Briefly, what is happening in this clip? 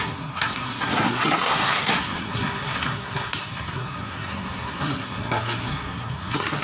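Diesel engine of a JCB excavator running steadily while its arm breaks down a brick house wall, with several louder spells of crashing brick and masonry.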